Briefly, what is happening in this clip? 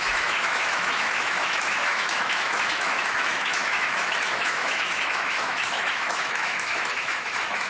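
Audience applauding.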